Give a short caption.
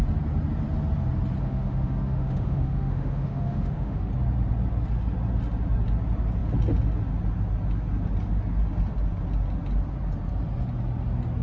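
Car driving on an expressway: a steady low engine and tyre rumble.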